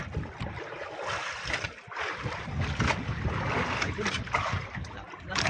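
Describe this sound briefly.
Sea water lapping and splashing against the hull of a small outrigger boat, uneven and rising and falling, with a few short knocks.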